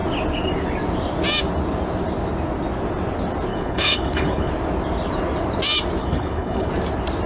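Zebra finch giving three loud, short nasal calls about two seconds apart, over a steady low background noise.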